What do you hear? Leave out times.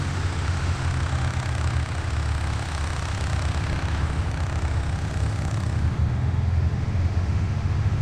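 Boeing Stearman PT-13D's Lycoming R-680 nine-cylinder radial engine and propeller running steadily at low power as the biplane lands and rolls out along the runway.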